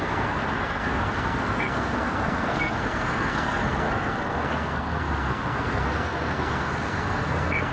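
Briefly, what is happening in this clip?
Steady city street traffic noise from cars and trams on a cobbled junction.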